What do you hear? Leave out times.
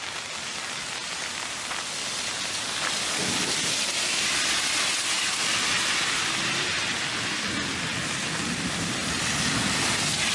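Heavy rain downpour.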